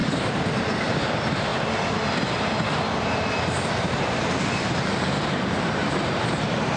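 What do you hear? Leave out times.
Train of auto-rack freight cars rolling past on the rails: a steady, loud, continuous rumble and rattle of wheels and car bodies. A faint high wheel squeal comes and goes in the first part.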